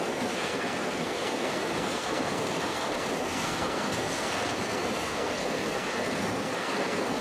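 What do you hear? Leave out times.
Container freight trains passing close by. The first train's wagons roll past with a steady heavy rumble.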